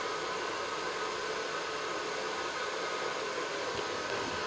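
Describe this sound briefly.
Handheld hair dryer running steadily, an even blowing rush with a faint steady whine in it.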